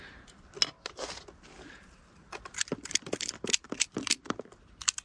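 Handling noise of pistol magazines and loose cartridges: a run of sharp, irregular clicks and light metallic rattles, sparse at first and coming thick and fast in the second half.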